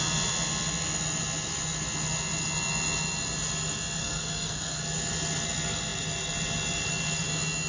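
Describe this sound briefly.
Small ultrasonic cleaner running with a small liquid-circulation pump: a steady whine and hiss over a low hum, unchanging throughout.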